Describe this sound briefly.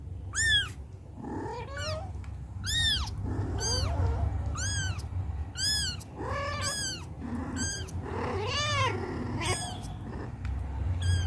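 Young kittens mewing.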